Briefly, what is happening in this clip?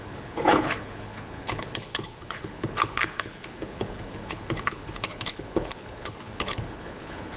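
Green sand being packed into a small sheet-metal wedge test mould: handfuls of damp sand dropped in and a rod tamping it down, giving irregular ticks, scrapes and clinks against the metal box.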